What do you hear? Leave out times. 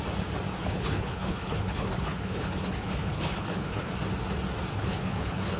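Bakery machinery running, a steady low drone, with a few faint ticks as plastic bread bags are handled.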